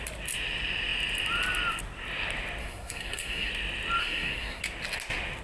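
Crows cawing, about four long harsh caws, with a few sharp clicks from prawn shells and a knife being handled in a steel bowl.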